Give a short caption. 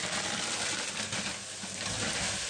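Chicken pieces sizzling in a hot nonstick frying pan, stirred with a spatula with scattered scrapes and knocks.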